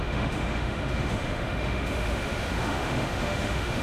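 Steady hum and rumble of bottling and packaging line machinery running, with a thin constant high whine.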